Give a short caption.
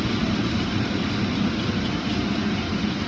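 Automatic car wash machinery heard from inside the car's closed cabin: a steady low drone with an even wash of noise over it that does not let up.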